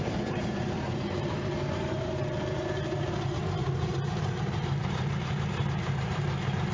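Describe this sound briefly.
Drag-racing car engines at the starting line.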